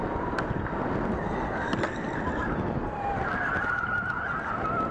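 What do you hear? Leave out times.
Electric go-kart motor whining, its pitch climbing as the kart accelerates and dropping as it slows for corners, several times over. Under it is a loud, steady rush of wind and ride noise on the onboard microphone.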